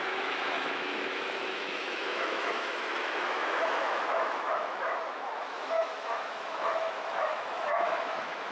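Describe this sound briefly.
A dog barking in a run of short, sharp barks over steady road noise from a moving car.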